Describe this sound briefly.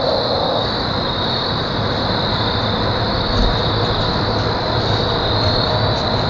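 Steady, high-pitched chorus of insects, one unbroken drone that does not let up.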